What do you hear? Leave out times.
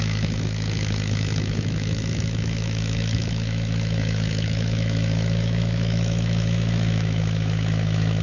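1952 Ferguson TE-A20 tractor's four-cylinder petrol engine running steadily under load while pulling a mounted plough through the soil.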